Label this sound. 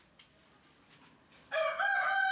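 rooster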